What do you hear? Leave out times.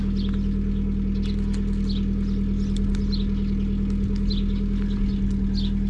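A steady low hum with several even tones, like an engine or motor running, with sharp snaps scattered over it as cauliflower florets are broken off by hand.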